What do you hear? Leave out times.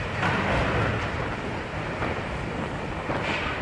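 A large steel cargo ship's hull grinding aground under way: a loud, continuous rumble and scraping.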